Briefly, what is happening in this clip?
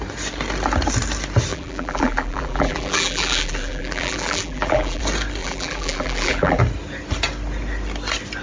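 Cardboard box of cornflour being torn open by hand: tearing and crinkling of card and paper in several bursts.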